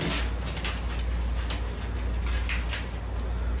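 Cardboard template scraping and rustling against the plywood subfloor and toilet base as it is pressed and fitted into place, with one sharp scrape at the start and then faint scattered rustles over a low steady hum.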